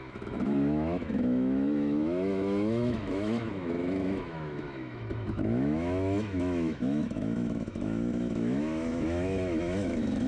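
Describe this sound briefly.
Dirt bike engine revving up and down again and again as the throttle is worked hard on a climb, with a few brief lulls.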